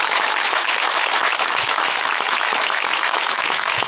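Audience applauding: a steady round of clapping from a seated crowd.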